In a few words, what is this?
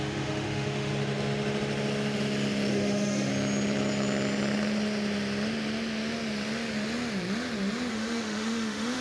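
diesel truck engine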